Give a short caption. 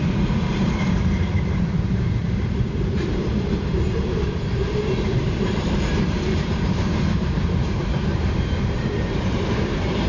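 Freight cars of a mixed manifest train (gondolas, a centerbeam flatcar, covered hoppers) rolling steadily past: a continuous rumble of steel wheels on rail, with a clickety-clack as the wheels pass over the rail joints.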